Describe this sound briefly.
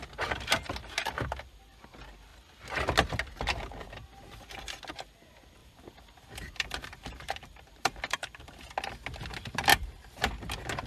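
Hard plastic centre-console trim panels and wiring of a Toyota Corolla being handled, giving irregular clicks, knocks and rattles.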